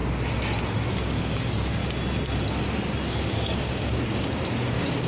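Chopped garlic sizzling in hot oil in a large wok, a steady frying hiss with a low hum underneath.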